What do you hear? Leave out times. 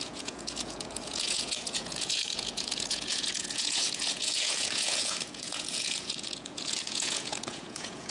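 Foil trading-card pack wrappers of 1996-97 Topps basketball being torn open and crumpled by hand: crackly crinkling in several bouts, with short pauses between them.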